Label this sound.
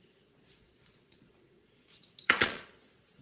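power wrench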